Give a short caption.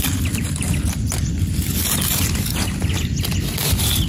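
Rural outdoor ambience.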